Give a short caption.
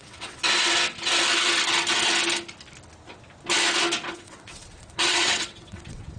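Chain hoist (chain fall) worked by hand: the hand chain rattles and clinks through the hoist in several separate pulls, taking up the load chain that hangs the lathe from the loader bucket.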